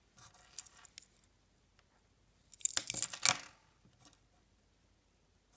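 A small plastic key-fob remote with a metal keyring being picked up and shifted on a wooden tabletop. There is light clicky rustling about half a second in, then a louder scraping clatter with the keyring jingling about two and a half seconds in.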